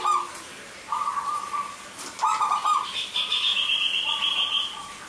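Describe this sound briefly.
Zebra doves (perkutut) cooing: repeated phrases of quick clipped coos.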